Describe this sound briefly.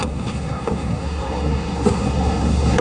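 Harbour sound: a low, steady throbbing hum of an idling engine.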